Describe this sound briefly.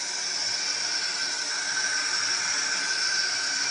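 Water rushing out through a steam boiler's open drain valve, a steady loud hiss.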